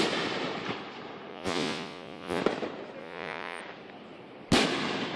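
Aerial firework shells bursting overhead: five sharp bangs, two of them in quick succession near the middle, each trailing off in an echo.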